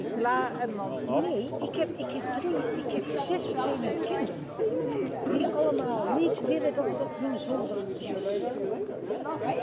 Maastricht, Pays-Bas - Uninvited to a wedding
Het Vagevuur. After a wedding, a small group of elderly people discuss. They are stilted. The atmosphere is soothing and warm.